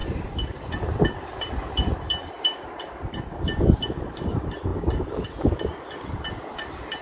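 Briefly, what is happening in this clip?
Many people clapping from windows and balconies across a housing estate, heard from high up.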